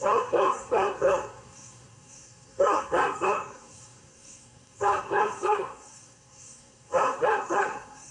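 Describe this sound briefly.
A dog barking in five bouts of about four quick barks each.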